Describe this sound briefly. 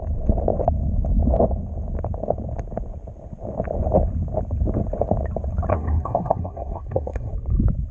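Muffled underwater churning and rumbling of river water heard through a submerged camera, with many short knocks and clicks as a hand moves among the stones and picks up a crayfish. A faint steady high whine runs underneath.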